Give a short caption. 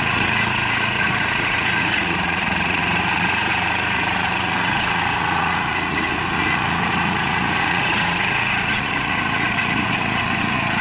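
2004 Carlton SP4012 stump grinder's engine running steadily, with an even, unbroken drone.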